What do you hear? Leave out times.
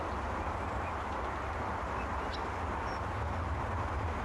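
Steady outdoor background noise with a low rumble.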